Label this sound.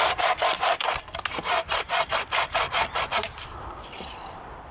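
bow saw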